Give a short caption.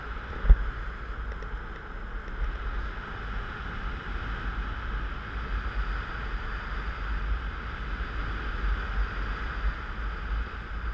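Airflow buffeting the camera microphone of a paraglider in flight.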